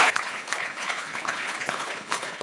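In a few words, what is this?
audience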